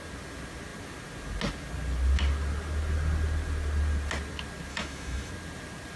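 About five faint, sharp plastic clicks of a finger pressing the push button on a Floureon jump-starter power bank, with a low rumble underneath in the middle.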